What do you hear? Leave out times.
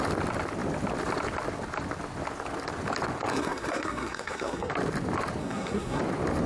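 Giant Talon 3 hardtail mountain bike ridden along a rough trail: steady tyre noise on the dirt with frequent rattles and clacks from the bike over bumps.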